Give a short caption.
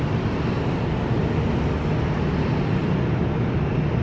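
Boeing 737-900ER's CFM56-7B turbofan engines running on final approach, a steady jet rumble that grows a little louder as the airliner comes closer.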